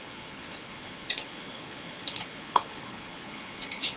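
Several faint, short computer mouse clicks, scattered through an otherwise quiet stretch.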